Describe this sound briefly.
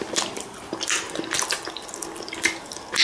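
A man eating soft cooked pumpkin close to the microphone.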